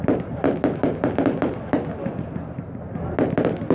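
Display fireworks: aerial shells bursting overhead in a rapid, irregular run of sharp bangs, with a short lull about halfway through and then a dense cluster of reports near the end.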